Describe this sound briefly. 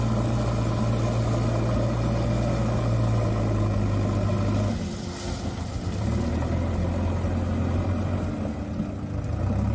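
Diesel engine of a Dynapac double-drum roller running steadily.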